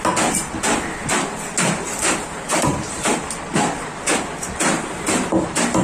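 Heavy knife chopping through a seer fish head on a wooden chopping block: sharp knocks of the blade striking the block, about two a second.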